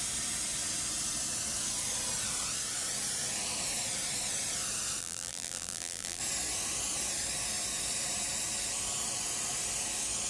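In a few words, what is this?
torch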